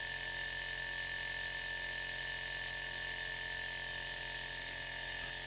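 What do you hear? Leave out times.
A small Stirling model engine running steadily on a gas flame.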